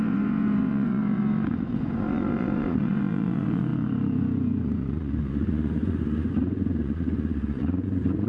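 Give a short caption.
CFMoto NK400 parallel-twin engine running through a new aftermarket exhaust pipe and muffler with no resonator, very loud.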